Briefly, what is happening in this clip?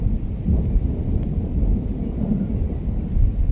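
Thunder from a passing thunderstorm line, a continuous low, uneven rumble.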